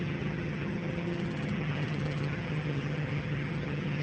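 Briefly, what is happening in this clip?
Steady freeway traffic noise.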